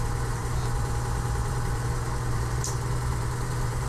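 Steady low hum of background noise in the recording, with one brief faint high tick about three seconds in.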